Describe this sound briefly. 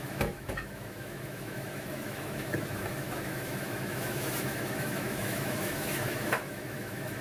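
Steady hum of a kitchen range hood exhaust fan.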